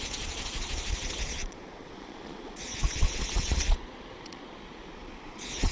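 Fly reel's click ratchet whirring in three spurts of a second or so as line is wound in, bringing a hooked trout to the landing net.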